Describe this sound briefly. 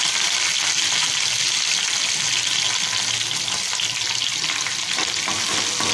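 Garlic cloves and ginger sizzling steadily in hot oil in a granite-coated kadai.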